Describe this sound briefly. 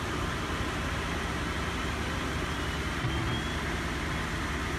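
Fire apparatus engines running steadily at idle.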